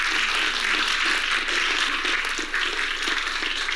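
Audience applauding steadily to welcome a speaker.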